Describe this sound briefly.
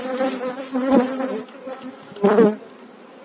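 Honeybees buzzing in a steady hum over an open hive.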